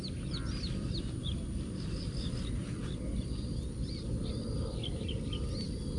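Small birds chirping in quick, short notes over a steady low rumble.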